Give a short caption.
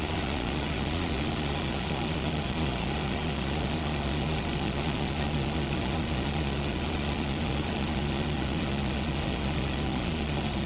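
Cessna 172's piston engine and propeller droning steadily, heard from inside the cabin.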